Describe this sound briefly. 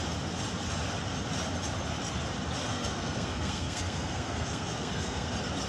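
A freight train of covered wagons rolling past, its wheels running on the rails in a steady rumble, with scattered clicks over the rail joints.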